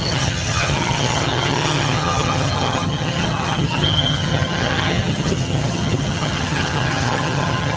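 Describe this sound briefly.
Engines of several vehicles in slow-moving road traffic running steadily, with a low rumble.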